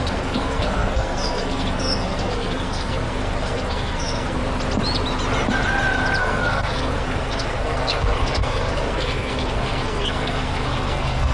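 Wild birds chirping and calling, many short scattered chirps with one longer, level call about six seconds in, over a steady low hum. A few faint low thumps come around eight and a half seconds in.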